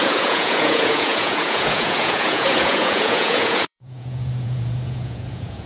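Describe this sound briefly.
Water pouring and splashing from an indoor pool's fountain features and waterslide: a steady, loud rush of water.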